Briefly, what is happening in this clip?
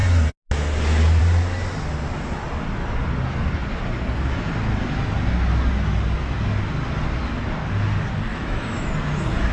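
Street traffic.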